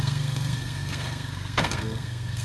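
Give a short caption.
A vehicle engine idling steadily.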